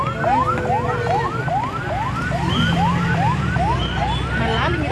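Ambulance siren sounding in a fast yelp: short rising wails repeating about two to three times a second, over a low rumble.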